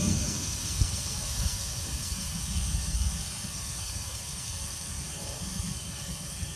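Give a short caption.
Steady hiss of compressed air venting from a freight car's air brake system.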